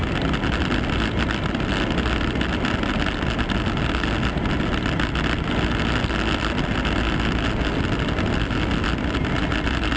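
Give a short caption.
Steady wind rush and road noise on the microphone of a camera mounted on a vehicle moving at speed, loud and unbroken, with no distinct engine note.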